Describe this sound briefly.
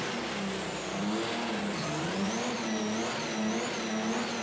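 1949 Ford F1 pickup's 1200 hp twin-turbo diesel doing a burnout, revving up and down over and over as the rear tyres spin.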